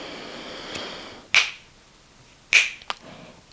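Finger snaps keeping a slow breath count: two sharp snaps a little over a second apart, the second followed by a faint extra click. Before them, a faint airy hiss of breath let out through one nostril fades away during alternate-nostril breathing.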